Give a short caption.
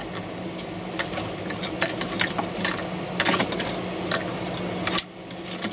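A crow's beak pecking and tapping at a wooden board and a hanging string-and-clip puzzle contraption: an irregular run of sharp clicks and knocks, some in quick clusters.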